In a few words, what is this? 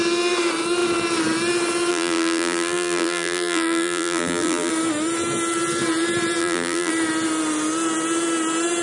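string trimmer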